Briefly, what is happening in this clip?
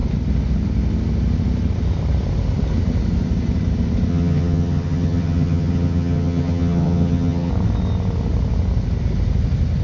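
Harley-Davidson touring motorcycle under way, heard through an action camera mounted low beside the front wheel: a steady low rumble of wind on the microphone and V-twin engine.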